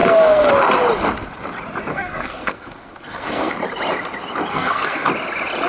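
Electric radio-controlled short-course truck running: a faint motor whine that drops in pitch over about a second as it slows, with scattered knocks and crunches, loudest near the start.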